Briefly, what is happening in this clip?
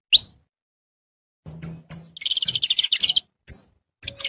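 Saffron finch (canário-da-terra) chirping: short, high, sharp notes, some single and some in quick runs, with a few denser bursts of rapid chirps.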